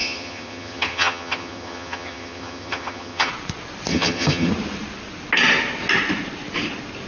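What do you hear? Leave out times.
Scattered clicks and knocks of exercise-bike parts being handled while the seat is fitted to its seat post.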